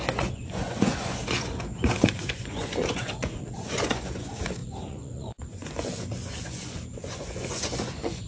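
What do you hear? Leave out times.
Sharp taps and clicks of long fingernails and a plastic card handled against cardboard packaging.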